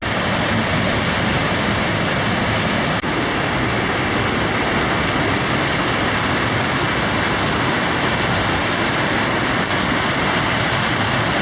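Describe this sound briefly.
Mountain stream and waterfall water rushing over rock in a narrow gorge.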